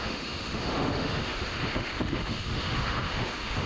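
Mountain bike descending a dirt trail at speed: wind rumbling over the microphone and tyres rolling on dirt, with frequent small knocks and rattles from bumps.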